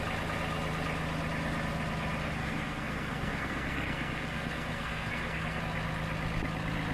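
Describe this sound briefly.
Kubota B2350 compact tractor's three-cylinder diesel engine idling steadily, with a few brief rushes of hiss over it.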